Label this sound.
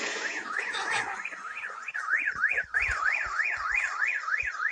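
car alarm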